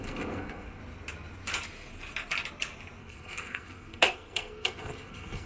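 Milk bottle and jug being handled over a plastic mixing bowl: scattered light clicks and taps, with one sharp knock about four seconds in.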